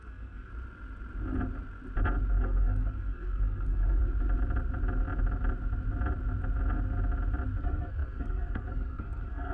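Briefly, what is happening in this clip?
Underwater recording at a creel on the seabed.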